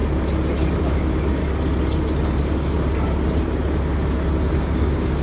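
A vehicle engine idling: a steady low rumble with a constant hum.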